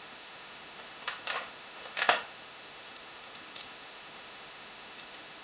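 Clicks and clinks of a steel ball bearing and a steel vernier caliper being handled. A couple of clicks come just over a second in, the loudest a little over two seconds in, then a few faint ticks.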